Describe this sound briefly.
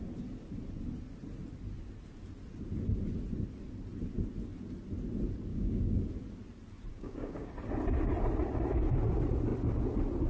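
Low rumbling storm noise that swells and fades in surges.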